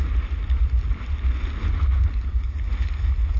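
Wind buffeting the microphone of a camera carried by a skier going downhill: a heavy, uneven low rumble, with a fainter hiss of skis sliding over packed snow.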